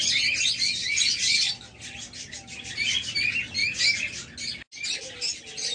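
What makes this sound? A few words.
birds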